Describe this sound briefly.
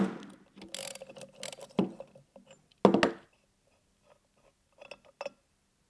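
Scattered metal clicks, clinks and knocks of a hand tool and loose parts while the impeller nut and lock knob are unscrewed and taken off a centrifugal pump's impeller.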